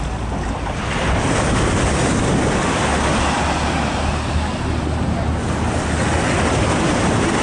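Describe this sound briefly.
Small sea waves breaking and washing up onto a sandy shore.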